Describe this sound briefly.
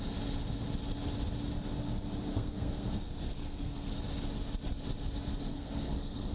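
Motorcycle engine running at a steady cruising speed, with wind rushing over the microphone.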